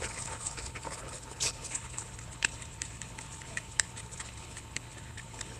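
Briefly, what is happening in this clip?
A dog chewing and tugging at a thick, frayed rope.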